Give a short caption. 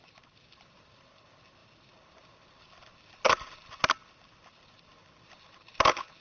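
Mountain bike ridden along a leaf-covered dirt forest trail.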